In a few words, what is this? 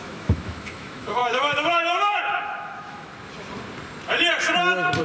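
football kick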